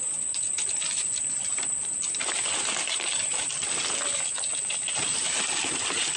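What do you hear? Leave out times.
Dry leaf litter rustling, with scattered clicks and taps, as hands handle a slippery eel and push it into a mesh net bag.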